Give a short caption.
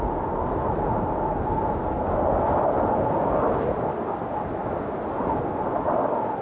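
An edited intro soundtrack: a wind-like wash of noise with a faint held tone over it, slowly fading.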